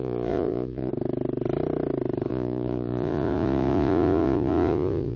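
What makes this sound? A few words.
dirt bike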